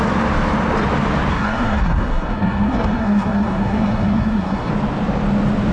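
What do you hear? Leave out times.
Cars driving past on a city road, each swelling and fading, over a steady low rumble of traffic.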